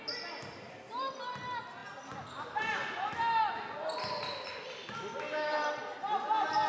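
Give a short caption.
Basketball game sounds in a school gym: the ball bouncing on the hardwood floor, shoes squeaking, and players and spectators calling out, all echoing in the hall.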